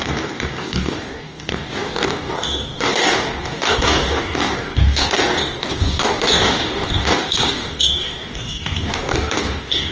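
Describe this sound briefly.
Squash rally: an irregular run of sharp hits as the ball is struck by racquets and slaps off the court walls and floor, with short high squeaks from the players' shoes on the hardwood floor.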